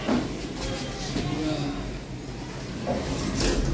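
Mitsubishi elevator's sliding car doors at work: a sharp clunk just after the start, then quieter door and car noise, growing louder near the end.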